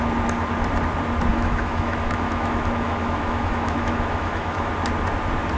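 Computer keyboard keys typed one at a time, a scattering of light irregular clicks, over a steady background hum.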